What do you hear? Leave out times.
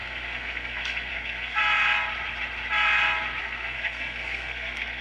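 Sound system of a model Southern Pacific diesel locomotive.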